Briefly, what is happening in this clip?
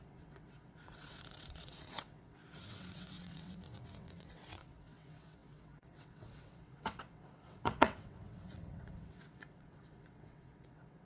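Hole-punched mini refill paper rustling and sliding as the sheets are handled and fitted onto the clear plastic rings of a five-ring mini binder, with several sharp clicks from the binder.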